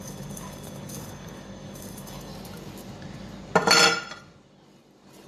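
Metal kitchenware clinking over a sink while canned tuna drains in a stainless mesh strainer. A single loud, ringing metal-on-metal clink or scrape comes about four seconds in, over a low steady background.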